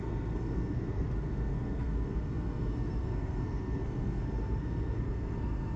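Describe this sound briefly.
Steady cabin noise of an Airbus A220-300 in flight, heard from a seat inside the cabin: a deep, even rush of airflow and its Pratt & Whitney PW1500G geared turbofans, with a few faint, steady whining tones above it.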